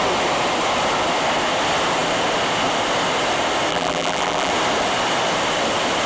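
Waterfall in spate, swollen with muddy monsoon floodwater, pouring over a rock cliff: a loud, steady rush of falling water.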